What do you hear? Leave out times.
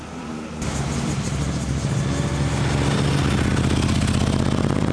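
Motorcycle engines passing through a bend one after another, revving and easing off so the exhaust pitch rises and falls.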